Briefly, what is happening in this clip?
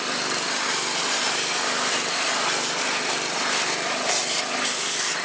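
Vacuum cleaner running steadily as its nozzle is worked over the piston tops in an engine block's cylinder bores, sucking up carbon and dirt.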